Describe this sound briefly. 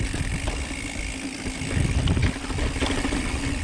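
Mountain bike riding over a dirt and rock trail: a steady rumble of tyres on the ground, with short knocks and rattles from the bike over bumps.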